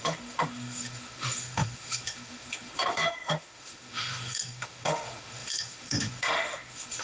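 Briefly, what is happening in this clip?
Irregular metal clinks and clicks as a new camshaft is worked into a 5.7 Hemi engine block and the cam gear and timing chain are fitted, over a steady low hum.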